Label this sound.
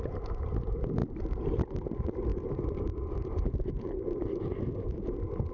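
underwater water noise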